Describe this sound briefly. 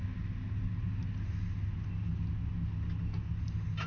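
An engine running steadily as a low drone, with a few light metallic ticks from tools and parts being handled.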